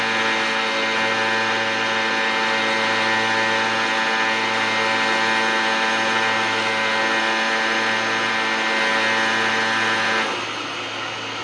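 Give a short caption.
Two Somfy motorised Venetian blinds lowering together, their motors giving a steady, loud whining hum.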